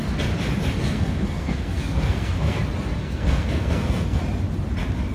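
Deutsche Bahn Intercity train rolling past on the steel railway bridge: a steady, loud rumble of wheels on rails with a few faint clicks.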